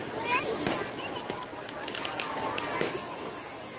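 Firecrackers bursting in a burning Dussehra Ravan effigy: scattered sharp cracks, the loudest about a second in and near three seconds, over the shouting and chatter of a large crowd.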